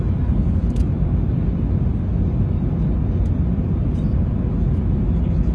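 Airliner cabin noise on the approach to landing: the steady low rumble of jet engines and rushing air heard from inside the cabin.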